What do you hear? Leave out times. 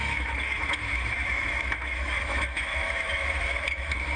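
Racing trucks' turbodiesel engines as the pack accelerates away from a standing start.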